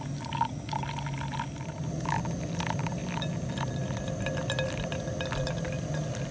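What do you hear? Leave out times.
Hot water poured in a thin stream from a kettle onto ground coffee in a paper drip-bag filter, with small splashes and clicks.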